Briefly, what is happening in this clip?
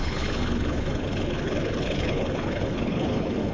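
Diesel-hauled passenger train passing over a steel girder rail bridge.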